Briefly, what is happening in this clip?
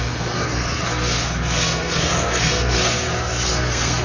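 Paper towel held in tongs rubbing seasoning oil across a hot steel griddle top in quick back-and-forth strokes, with a steady low hum underneath.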